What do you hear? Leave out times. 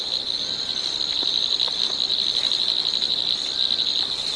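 A loud, steady insect chorus trilling high and continuously.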